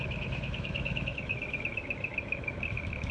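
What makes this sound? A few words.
truck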